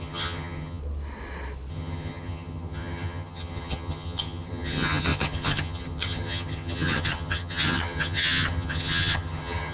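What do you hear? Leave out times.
Carving knife slicing alder wood.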